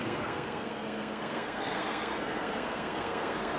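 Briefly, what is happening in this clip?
London Underground 1972 stock tube train standing at a platform.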